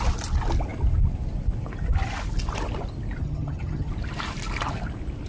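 Paddle strokes in river water: a plastic-bladed paddle dipping and pulling through the water, a splashing swish about every two seconds.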